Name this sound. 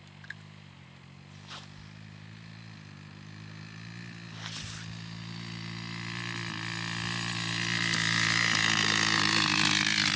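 buggy engine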